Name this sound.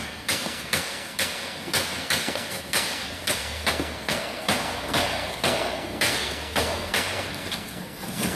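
packing work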